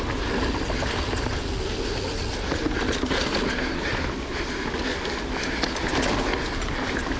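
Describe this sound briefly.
Scott Genius full-suspension mountain bike ridden along dirt singletrack: a steady rush of wind on the microphone and tyre rumble, with the chain and frame rattling and clicking over small bumps.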